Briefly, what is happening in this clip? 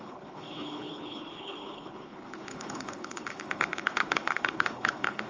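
Reed calligraphy pen scratching on paper as a letter is written.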